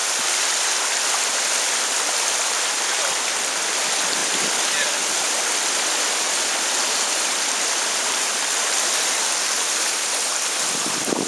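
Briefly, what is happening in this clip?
Shallow river current running over a rocky riffle, a steady rushing.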